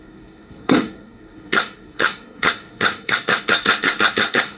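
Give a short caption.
Smart Parts Shocker SFT electropneumatic paintball marker firing.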